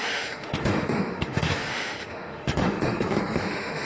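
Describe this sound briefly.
Aerial fireworks display.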